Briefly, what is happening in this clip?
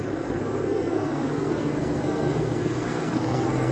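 Early Gloster jet aircraft flying past on an old newsreel soundtrack.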